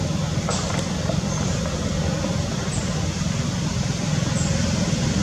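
Steady low rumble, growing a little louder near the end, with faint short high chirps every second or two and a single sharp click under a second in.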